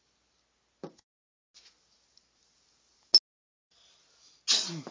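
A pog slammer hits the pog stack with one sharp clack about three and a half seconds in. Near the end comes a staged sneeze, 'achoo', falling in pitch.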